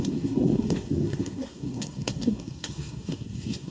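Open fire of dry leaves and twigs crackling, with irregular sharp pops over a dense low rumble.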